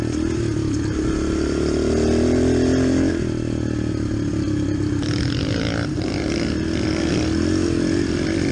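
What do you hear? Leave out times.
Dirt bike engine under way, its pitch climbing as it accelerates and dropping back again and again as the rider shifts gears and rolls off the throttle.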